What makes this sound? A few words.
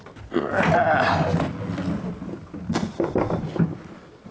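cordless drill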